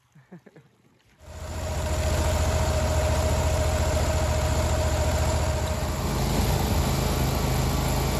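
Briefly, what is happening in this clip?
Air-cooled mud motor on a small duck boat running steadily under way.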